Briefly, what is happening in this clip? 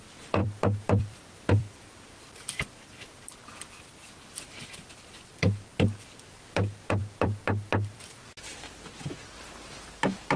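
Wooden poles knocking together as they are laid and tapped into place on a pole floor, in quick runs of several sharp knocks with pauses between.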